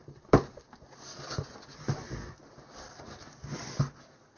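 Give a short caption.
A cardboard parcel being opened by hand: packing tape cut and torn.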